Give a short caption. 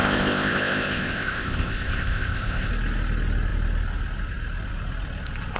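Land Rover Td5 2.5-litre five-cylinder turbodiesel starting from cold.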